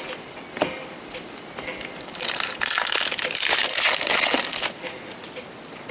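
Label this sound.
card pack wrapper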